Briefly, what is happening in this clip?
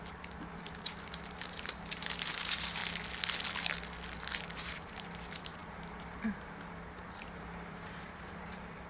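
Eating a seaweed-wrapped rice ball: quiet chewing and biting.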